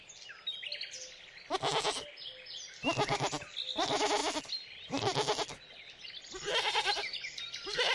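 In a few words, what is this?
goat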